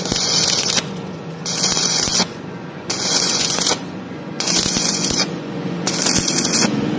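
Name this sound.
welding arc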